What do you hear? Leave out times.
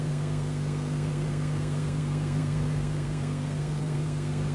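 Steady low electrical hum with an even hiss, the background noise of an old home-recorded soundtrack; nothing else stands out.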